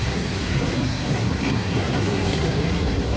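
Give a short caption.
Freight train's covered hopper and tank cars rolling past close by: a steady rumble with wheels clacking over rail joints in a quick, uneven patter, and a faint high-pitched wheel squeal now and then.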